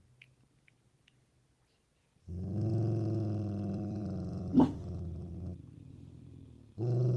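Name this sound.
dog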